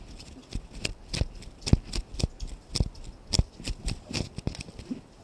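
Irregular sharp clicks and soft taps, about two or three a second, from movement close to a body-worn camera: handling and footstep noise on a hard floor.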